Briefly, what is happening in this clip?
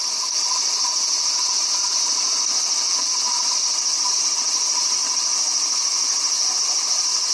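Steady insect chorus: a continuous high-pitched drone that does not break or change, with a fainter wavering tone lower down and a few faint ticks.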